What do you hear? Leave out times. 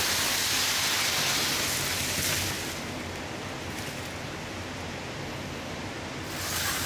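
Machete chopping green bamboo.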